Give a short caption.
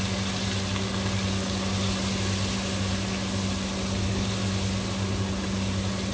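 Food sizzling as it fries in a pot and is stirred, with a few sharp clinks of the utensil against the pot, over a steady low hum.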